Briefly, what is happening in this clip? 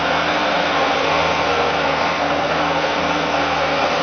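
Tree harvester's diesel engine running steadily, its pitch wavering slightly up and down.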